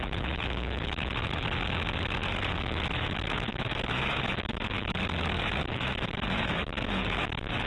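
Motocross bike engine running hard at close range, heard from on board the bike, loud and continuous.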